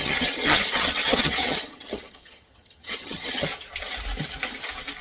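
Tissue paper rustling and a cardboard shoebox being handled as a sneaker is unwrapped and lifted out. The rustling comes in two stretches, with a short quieter pause about halfway.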